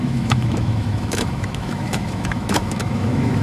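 Sharp clicks and knocks of a 1990 BMW 318i's five-speed manual gear lever being worked through the gears, over the steady low hum of the engine idling.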